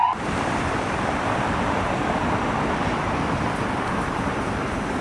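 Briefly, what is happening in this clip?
Police car siren wailing, its pitch sweeping down and back up.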